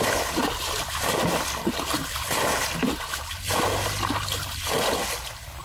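Muddy pond water being bailed out with a plastic bucket: a slosh and splash about every second and a bit, five in all, with water trickling between.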